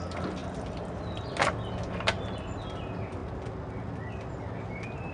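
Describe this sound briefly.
Small birds chirping over a steady outdoor background, with three sharp knocks from a wooden chopping board and pork being handled on a metal stand.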